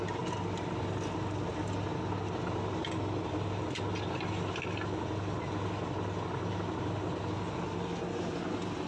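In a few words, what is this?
washing machine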